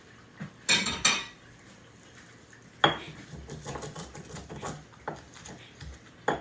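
Spices ground by hand in a stone molcajete (a lava-stone mortar and pestle), crushing garlic cloves, oregano and whole peppercorns. A rattling burst comes about half a second in. Then come several sharp knocks of stone on stone, with scraping in between.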